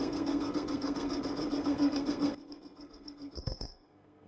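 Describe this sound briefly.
Holzmann ED 750 FDQ metal lathe running while a parting tool is fed into a stainless-steel sleeve.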